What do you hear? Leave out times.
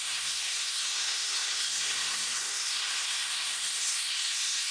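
LMS Princess Royal class Pacific No. 46201 'Princess Elizabeth' starting away.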